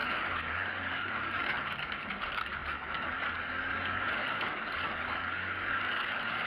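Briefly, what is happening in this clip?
Off-road car's engine running hard as the car drives over a rough dirt track, heard from inside the cabin, with frequent knocks and rattles from the bumpy ground.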